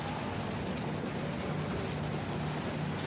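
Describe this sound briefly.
Dog barking.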